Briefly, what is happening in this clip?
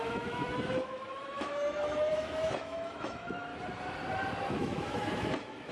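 JR Central 383-series Wide View Shinano electric train moving off along the platform.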